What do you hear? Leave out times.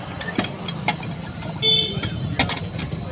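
Irregular metallic clinks and knocks of a steel wheel brace working the wheel nuts of a Mahindra Scorpio's wheel as they are undone to take the wheel off.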